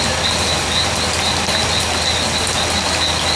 Caballo Cocha - Caballo cocha -Loreto -Perú lluvia y naturaleza
Naturaleza cerca a rio con grillos y llovizna
7 November 2012, ~21:00